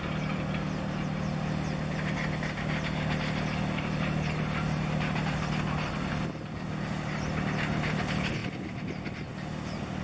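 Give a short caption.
Low, steady diesel engine drone of ships passing close, over a rushing hiss.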